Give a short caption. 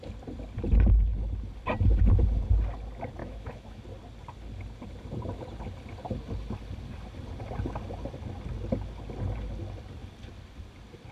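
Shallow river water rushing over rocks around a canoe being poled, with scattered knocks from the pole striking the stony riverbed and the hull.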